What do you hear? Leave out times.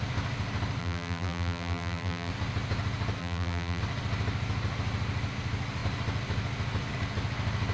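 Band sawmill running steadily as its blade cuts through a teak log: a continuous low mechanical hum with a dense hiss over it.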